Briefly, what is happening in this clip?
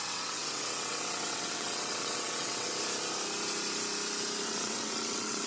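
Small homemade steam engine running fast at full throttle, a steady mechanical whine with steam hissing over it.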